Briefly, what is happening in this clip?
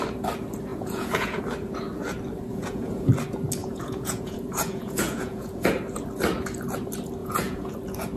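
Close-up chewing and crunching of raw cucumber spread with peanut butter: scattered crisp bites and chews throughout, over a faint steady hum.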